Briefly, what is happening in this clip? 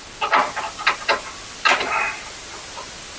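Light, irregular metal clicks and clinks of a small steel bracket and bolt being fitted against a brake-pedal lever.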